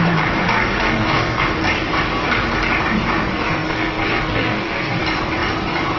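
A quick, even rhythm of sharp beats over a constant background hum, from the soundtrack of event footage played back in a hall.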